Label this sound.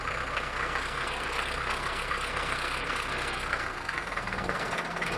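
diesel engine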